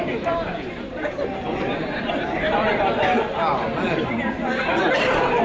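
Murmur of several people talking at once, overlapping voices with no single speaker standing out, growing louder in the second half.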